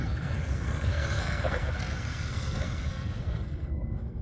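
Small electric RC toy car running on concrete, its motor whirring and tyres hissing as it drives away, cutting out near the end. A steady low rumble runs underneath.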